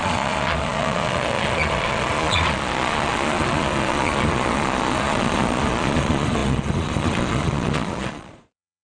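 Volvo tipper lorry's diesel engine running as it drives slowly past, with steady road noise; the sound fades out and goes silent near the end.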